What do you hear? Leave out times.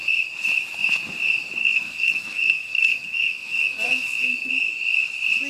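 Crickets chirping in a steady chorus, a high chirp pulsing evenly over and over, laying down a beat. A few faint murmured voice sounds come in briefly early on.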